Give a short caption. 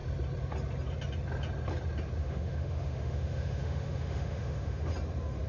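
DJ class diesel-electric locomotive running steadily under way, heard from its open end platform: a loud, even low engine rumble with a few faint clicks from the running gear.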